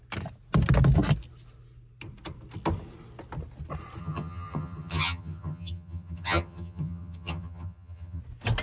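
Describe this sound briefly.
Hand-tool work on an air handler's electrical box: scattered clicks, scrapes and knocks of a screwdriver on the breaker terminals and metal cabinet.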